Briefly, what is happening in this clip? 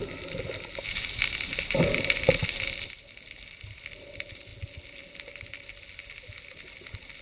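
Underwater ambience heard through a diving camera: a quiet steady hiss with scattered small clicks and crackles.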